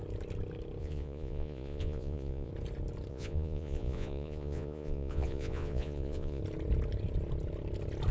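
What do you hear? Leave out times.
Sea water lapping and trickling around a small outrigger boat, over a steady engine hum.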